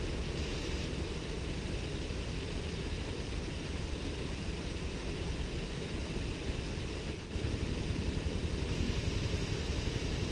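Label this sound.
waterfall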